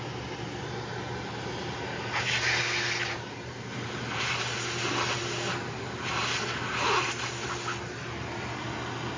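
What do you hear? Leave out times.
Shop vac switched on and running steadily, its hose nozzle sucking dirt and paper towel out of the intake and exhaust ports of a Briggs & Stratton V-twin engine, with several brief louder rushes of air.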